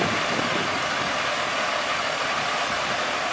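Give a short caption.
Freightliner M2 water truck's diesel engine running while water sprays from its rear spray bar onto gravel, a steady rushing hiss over the engine.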